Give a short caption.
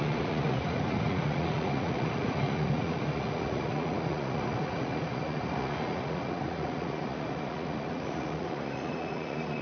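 Moscow Metro 81-760 "Oka" train pulling into the station and stopping.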